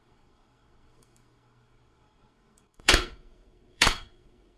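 Three sharp hand claps about a second apart, each with a short ring after it, made as sync marks for lining up a separately recorded audio track with the video.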